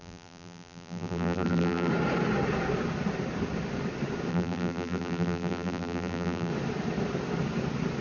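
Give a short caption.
A short beep as the WeCreat PP2301 fume extractor is switched on.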